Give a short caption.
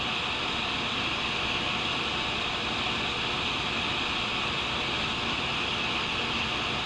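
Tool and cutter grinder running steadily, its wheel spinning with a constant hiss.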